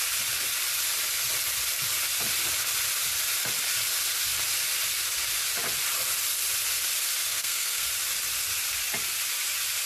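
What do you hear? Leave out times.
Tofu cubes, onions and bell pepper strips sizzling steadily in oil in a frying pan, stirred with a wooden spoon that scrapes and knocks against the pan now and then.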